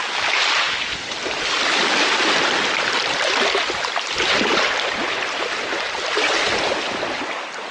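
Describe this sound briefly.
Small waves washing up onto a sandy beach and draining back.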